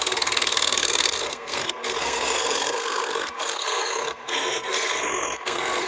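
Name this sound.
wood lathe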